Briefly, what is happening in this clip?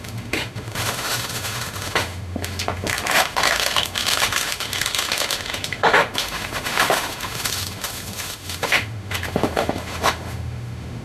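Unboxing noise.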